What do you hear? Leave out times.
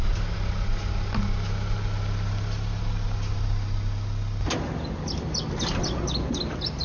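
A car's engine running low, with a light click now and then.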